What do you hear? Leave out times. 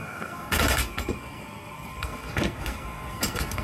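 Clicks and taps of small tools and parts being handled on a phone-repair bench.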